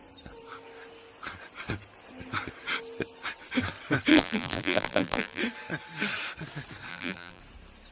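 A man panting in rapid, ragged breaths with small whimpering sounds, the breaths coming thickest from about one and a half seconds in.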